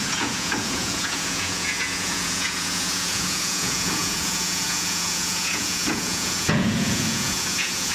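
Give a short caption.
Forge-shop machinery running: a steady hiss and low hum.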